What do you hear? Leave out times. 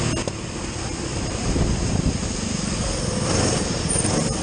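Racing kart's small engine running hard, heard from the kart itself, its pitch rising and falling repeatedly as it accelerates out of and slows into corners, over a steady hiss.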